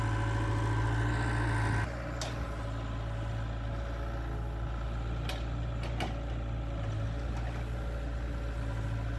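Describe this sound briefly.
Doosan DH60 mini excavator's diesel engine running steadily while the bucket digs into soil.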